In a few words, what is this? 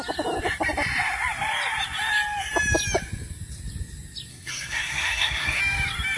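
rooster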